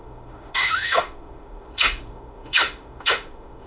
Sound effects > Human sounds and actions
HMNKiss-Blue Snowball Microphone, CU Many Nicholas Judy TDC
human, lips, Blue-Snowball, Blue-brand, kiss